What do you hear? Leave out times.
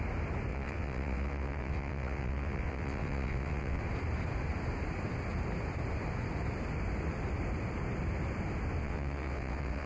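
Steady, unbroken rush of flowing water, like a waterfall or fast stream.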